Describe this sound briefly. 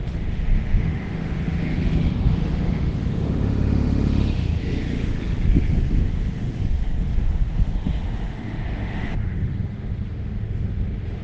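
A motor vehicle engine running.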